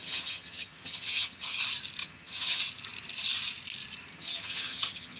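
Raw mutton pieces being tossed by hand with dry spice powders in a clay pot: a run of rough rubbing, squishing strokes about a second apart, with one sharp click about three and a half seconds in.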